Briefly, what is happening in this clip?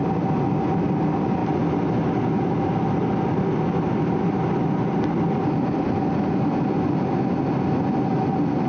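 Steady cabin noise of a Boeing 747-400 in flight, heard from inside the cabin beside the wing: an even, loud drone of engines and rushing air with one steady whine running through it.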